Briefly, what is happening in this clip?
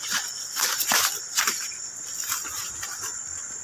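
Forest insects keep up a steady high-pitched drone.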